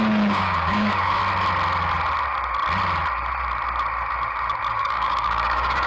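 Suzuki Inazuma 750's inline-four engine on a ride, its carburettors freshly adjusted: the engine note drops as the throttle is rolled off, rises briefly twice, about a half and two and a half seconds in, then runs steady at lower revs. Heavy wind rush over the microphone throughout.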